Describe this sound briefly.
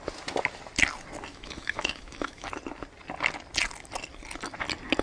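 Close-miked chewing of soft layered crepe cake.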